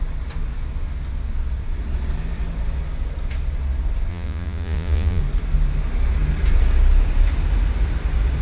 Krone Hotel, Munich - in front of the Hotel
in front of the Hotel, The sound of raindrops, Traffic Sound
Munich, Germany